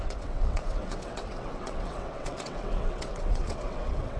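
Wind rumbling on the microphone, over a broad outdoor hubbub, with scattered sharp claps of hands coming irregularly throughout.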